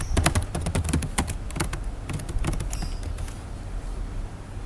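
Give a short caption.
Computer keyboard keys clicking in irregular bursts as code is typed, over a low steady hum.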